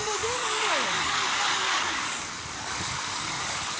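Flash-flood water rushing in a loud, steady wash, with men's voices calling faintly beneath it.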